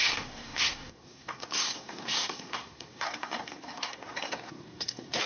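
Hand socket ratchet clicking in short runs between louder scraping strokes, as fasteners are worked loose while the intake is taken off an engine.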